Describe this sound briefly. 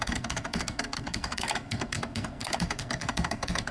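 Computer keyboard typing.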